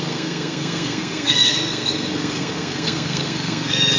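Two short, high-pitched animal calls, one about one and a half seconds in and another near the end, over a steady low hum.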